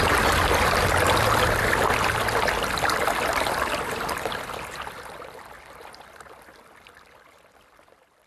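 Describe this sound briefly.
Flowing river water.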